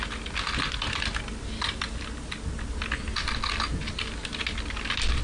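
Typing on a computer keyboard: a run of irregular keystrokes, with one much louder knock about five seconds in.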